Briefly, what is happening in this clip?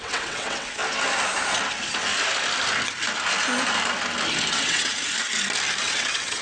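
Battery-powered plastic toy train running on a plastic track: its small geared motor whirs and its wheels rattle and click steadily on the track pieces.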